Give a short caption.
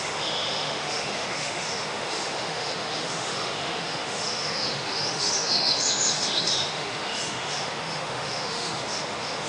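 Meadow ambience: insects trilling steadily in a fine, high, even pulse.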